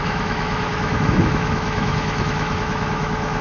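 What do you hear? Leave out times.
Heavy diesel engine idling steadily.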